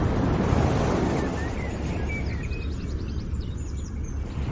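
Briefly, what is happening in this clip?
Steady background noise like an outdoor ambience.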